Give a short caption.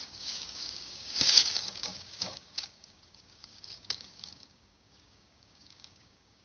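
Scattered rustling and light clicks of movement through leaf litter and undergrowth.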